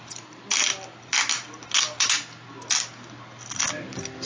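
A pepper mill grinding black pepper onto egg toast: a run of short gritty grinding bursts, about seven, spaced unevenly.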